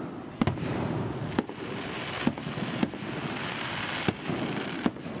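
Aerial fireworks going off: six sharp bangs, roughly one a second, over a steady crackle that swells in the middle.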